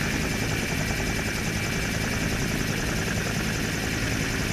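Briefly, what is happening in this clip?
Helicopter in flight, heard close up from a camera mounted on the airframe.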